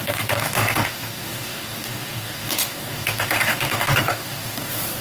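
Typing on a computer keyboard: a quick run of keystrokes in the first second, a single keystroke a little under three seconds in, then another run of keystrokes.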